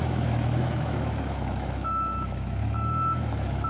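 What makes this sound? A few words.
backhoe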